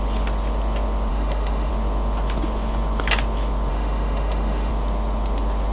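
A handful of faint, scattered computer keyboard and mouse clicks, one a little louder about three seconds in, over a steady low electrical hum.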